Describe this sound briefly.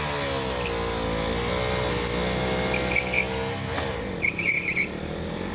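KTM RC 200 sport bike's single-cylinder engine revved hard on the spot for a burnout, its revs swelling up and falling back several times.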